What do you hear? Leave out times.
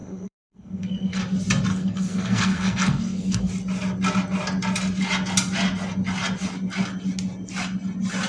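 Silicone pastry brush rubbing and dabbing oil over the nonstick perforated basket of an air fryer: a dense run of quick, irregular soft scrapes and taps, with a steady low hum underneath.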